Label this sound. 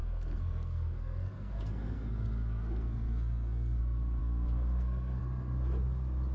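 outboard motor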